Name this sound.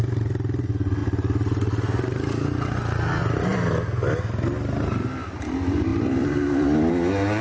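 dirt bike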